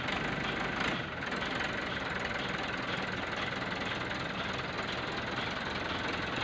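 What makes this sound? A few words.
tractor engine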